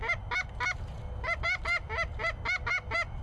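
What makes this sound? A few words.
goose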